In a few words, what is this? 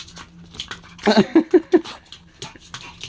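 dog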